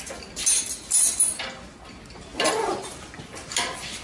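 A few light, separate metallic clicks and taps from a pair of locking pliers (vise grips) being handled and adjusted.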